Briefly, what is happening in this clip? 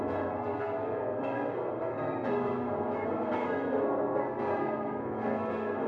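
Full peal of the Domtoren's swinging church bells, all bells rung together by hand by ringers and heard from inside the bell chamber. Dense, overlapping clangs follow one another without a break over a steady low ringing tone.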